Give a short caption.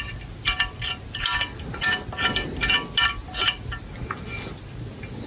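Steel brake-caliper guide pins clinking and tapping against the caliper carrier bracket as they are handled and pushed into its bores.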